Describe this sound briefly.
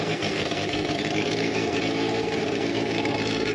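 Car engine running steadily, its revs climbing and falling back a few times.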